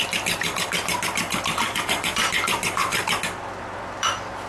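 A fork beating two raw eggs in a ceramic bowl, the tines clicking against the bowl in a fast, even rhythm of about seven or eight strokes a second. The beating stops about three and a half seconds in, and one light knock follows.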